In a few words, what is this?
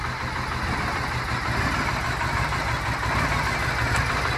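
motorcycle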